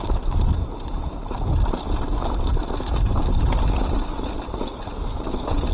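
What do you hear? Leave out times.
Mountain bike being ridden over a rough dirt singletrack: knobby tyres rumbling over the ground with knocks and rattles from the bike as it hits bumps and rocks, under wind buffeting on the camera microphone.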